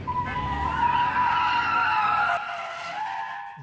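A car's tyres squealing as it spins and drifts, a wavering high squeal over engine noise. The engine noise drops away past the middle and the squeal fades near the end.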